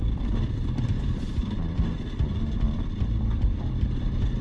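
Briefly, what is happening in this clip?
Trail motorcycle's engine running steadily while being ridden.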